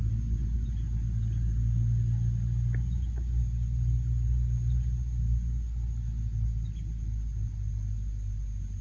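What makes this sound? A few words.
rumble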